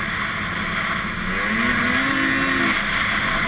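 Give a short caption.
Arctic Cat Snopro two-stroke snowmobile engine running under way, its pitch rising and falling with the throttle several times. It is heard over a steady rushing noise.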